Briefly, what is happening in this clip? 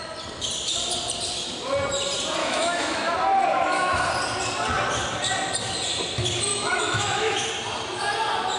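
Basketball game play on a hardwood gym floor: the ball bouncing in repeated thuds, short sneaker squeaks, and indistinct shouts from players and bench, all echoing in a large hall.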